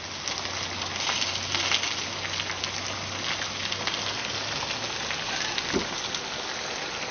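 Potatoes and onions sizzling in a large frying pan: a steady crackling hiss dotted with small pops, with one short knock about five and a half seconds in.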